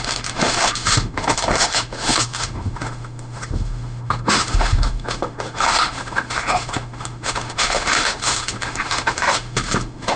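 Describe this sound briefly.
Hands tearing open a thin cardboard Topps Finest mini-box of trading cards and handling the card stock: irregular tearing, rustling and light clicks.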